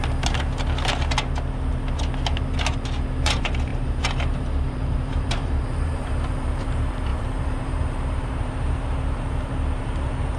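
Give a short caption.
Heavy truck diesel engine idling with an even low rumble, under two spells of light metallic clinks and rattles from rigging the tow at the front of a box truck.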